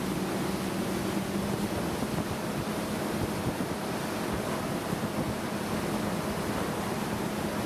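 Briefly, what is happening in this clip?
Motorboat under way: a steady rush of water and wind, with an engine running at a constant drone underneath.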